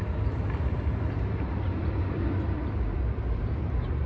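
Gusty wind buffeting the phone's microphone: a steady, churning low rumble with no distinct events.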